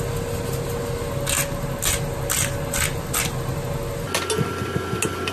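Salt being shaken into a pot of ground beef: five quick shakes about half a second apart, followed near the end by a few faint clicks as pepper is added.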